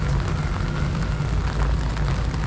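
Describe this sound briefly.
Steady rain falling on wet stone paving, an even hiss.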